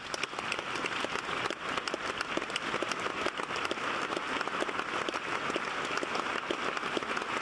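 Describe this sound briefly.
Concert-hall audience applauding.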